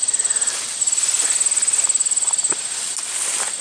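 Insects trilling steadily in a high, rapidly pulsing note that breaks off briefly twice, over soft footsteps of someone walking, with one sharp click about three seconds in.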